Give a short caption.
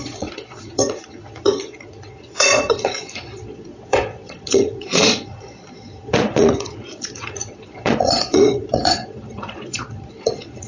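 Metal fork clinking and scraping against a ceramic plate at irregular intervals, mixed with chewing of soft fried potatoes, egg and bread.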